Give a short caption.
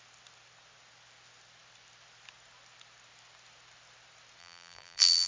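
Steady rain hiss with a few light drips.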